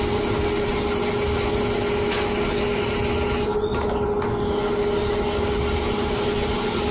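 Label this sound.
pottery wheel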